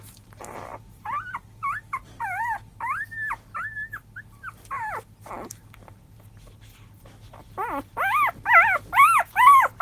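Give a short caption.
Newborn Labrador Retriever puppies squeaking and whimpering while they jostle to nurse.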